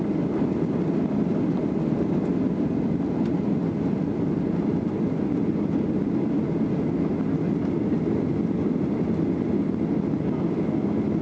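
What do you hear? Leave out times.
Cabin noise of a Boeing 737-800 with its CFM56-7B engines at takeoff thrust: a steady, loud low rumble through the takeoff run and into the initial climb.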